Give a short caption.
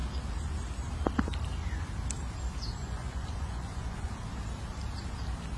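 Outdoor background: a steady low rumble.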